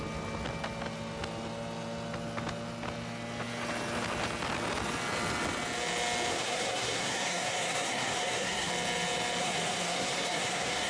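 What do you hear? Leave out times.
Small outboard motor running flat out on a planing aluminium dinghy, driving a homemade 13-pitch cleaver propeller on a modified lower unit, with water rush and wind on the microphone.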